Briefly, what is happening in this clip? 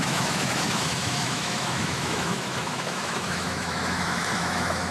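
Wind buffeting the microphone along with the hiss of skis sliding over packed snow.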